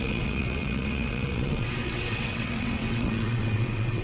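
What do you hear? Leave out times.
Exmark Turf Tracer 48-inch walk-behind mower running steadily while mowing, a continuous engine hum whose loudness rises and falls a little as the mower moves across the lawn.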